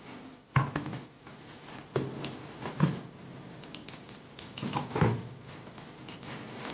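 Cardboard toy packaging being handled and opened: irregular scraping and rubbing of cardboard with light knocks. A longer rustling scrape comes near the end as the boxed toy is slid out.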